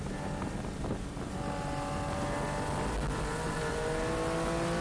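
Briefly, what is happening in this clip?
Porsche 718 Cayman GT4 RS's naturally aspirated flat-six, heard from inside the cabin on track.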